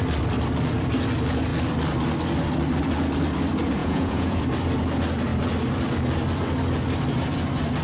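A 427 big-block V8 in a 1970 Chevy Nova drag car idling steadily.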